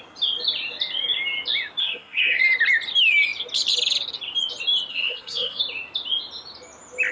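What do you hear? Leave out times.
Male common blackbird singing.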